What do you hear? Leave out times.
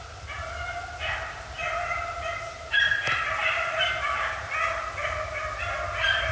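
A pack of rabbit-hunting dogs baying together as they run a swamp rabbit's trail, several voices overlapping.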